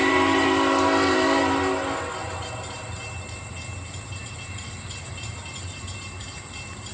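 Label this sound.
train horn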